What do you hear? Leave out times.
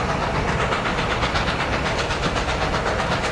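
Strasburg Rail Road No. 90, a 2-10-0 steam locomotive, under way with its train: the steady rumble and clatter of wheels on the rails.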